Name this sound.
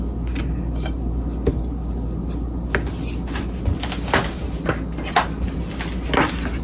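mixing bowl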